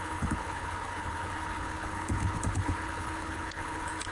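A few scattered computer keyboard and mouse clicks, with a small quick cluster around the middle, over a faint steady electrical hum.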